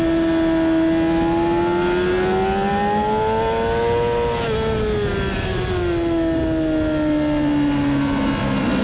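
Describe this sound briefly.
Honda CBR600RR (PC40) inline-four engine at high revs, heard on board the bike at speed over a steady rush of wind. The note climbs, falls away through a long stretch of braking and downshifts.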